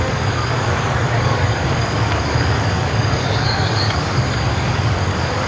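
Steady forest ambience: a continuous high-pitched drone of insects over a low steady rumble, with a few faint high chirps about three seconds in.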